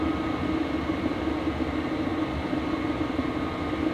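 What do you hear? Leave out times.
Webasto Air Top 2000 STC gasoline air heater running strong at full burn.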